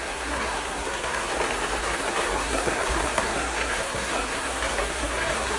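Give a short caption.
Aluminium mess tins cooking over burning solid-fuel tablets: a steady boiling and simmering noise with a deep rumble.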